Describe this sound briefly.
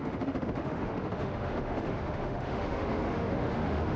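Steady loud rush of wind on the microphone and the rumble of a wooden roller coaster train running on its track, heard from aboard the ride.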